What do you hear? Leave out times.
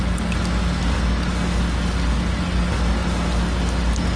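Excavator engine running steadily with a low drone.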